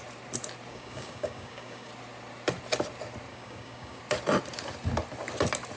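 Cardboard toy box with a clear plastic window being handled and pulled at, giving irregular taps, knocks and scrapes that come louder and more often in the second half.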